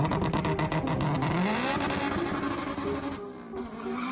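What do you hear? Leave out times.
Honda Civic Type R (EP3) engine revving hard as the car accelerates away.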